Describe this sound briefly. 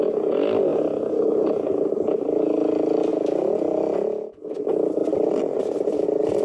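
450cc four-stroke motocross bike engine running under the rider, its pitch rising and falling with the throttle.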